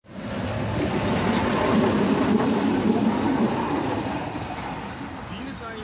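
Yellow Budapest tram running past on its rails, a loud rumbling rail noise that builds to its loudest about one and a half to two and a half seconds in and then fades as the tram moves away.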